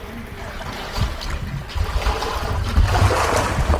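Someone wading through shallow floodwater among flooded trees, the water sloshing and splashing with each step. From about halfway in there is also a low rumble of wind or handling on the moving microphone.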